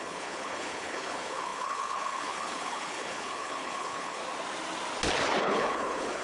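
Eerie trailer soundscape: a steady hiss with a faint wavering high drone, broken about five seconds in by one sudden loud impact hit that rings off over about half a second.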